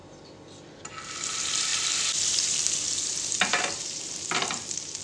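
Butter hitting a hot nonstick grill pan and sizzling as it melts. The hiss starts about a second in and builds quickly, and two brief louder noises break through it near the end.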